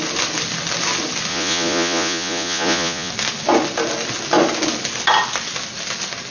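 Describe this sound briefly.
Shrimp fried rice sizzling in a hot nonstick wok, a steady frying hiss.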